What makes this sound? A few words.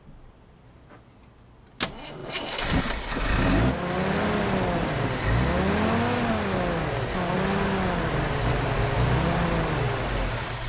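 car engine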